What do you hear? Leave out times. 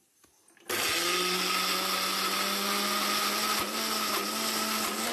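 A few light knocks as the jar and lid are set.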